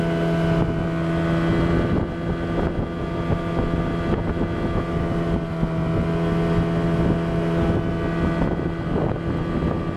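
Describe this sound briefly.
Small boat's outboard motor running steadily at one speed while under way, with wind noise on the microphone.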